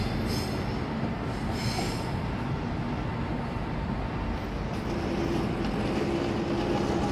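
Saemaeul-ho passenger train's wheels squealing against the rails as it rounds a curve, over a steady low rumble of the wheels on the track. The squeal flares up at the start and again about one and a half seconds in, then dies away while the rumble carries on.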